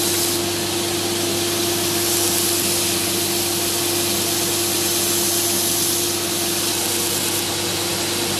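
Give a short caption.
Belt grinder running with a steady motor hum as wooden revolver grip panels are sanded on its abrasive belt, the gritty sanding hiss growing and fading as the wood is pressed on and eased off.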